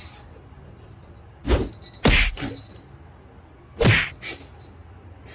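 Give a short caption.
A cat hitting a door with its paw: five separate thumps, two of them close together.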